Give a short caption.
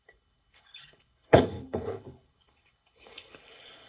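Liquid sloshing in a glass vodka bottle as it is tipped up and drunk from.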